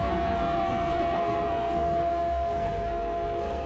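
A long, steady blast on a curved horn, fading near the end, over rumbling drumming from a large drum.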